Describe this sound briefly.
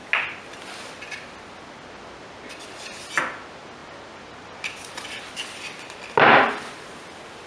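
Plywood parts and small tools being handled on a wooden workbench: scattered light knocks, clicks and rubs.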